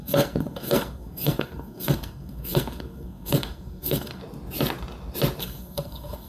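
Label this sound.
knife chopping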